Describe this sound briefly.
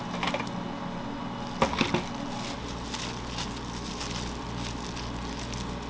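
Shop kitchen work noise: a steady low hum with a few sharp knocks and clatters.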